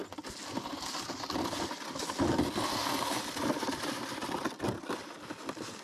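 Dense crunching and scraping on granular, frozen ice crust as a person walks across it beside a plastic sled. The sound builds over the first couple of seconds and fades near the end.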